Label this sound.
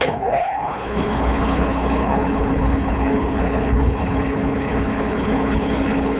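grinder motor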